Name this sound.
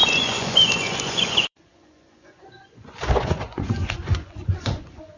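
dog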